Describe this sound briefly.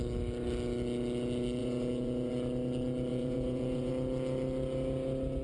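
1991 Mazda Miata's 1.6-litre four-cylinder engine running hard at track speed, under heavy wind rush.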